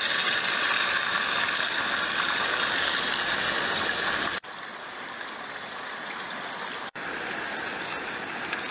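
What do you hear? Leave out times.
A run of short cuts of open-air wok cooking beside a rushing stream: steady water noise throughout.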